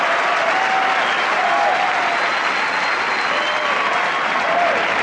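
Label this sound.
applause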